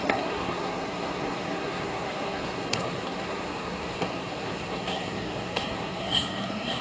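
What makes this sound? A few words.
electric locomotive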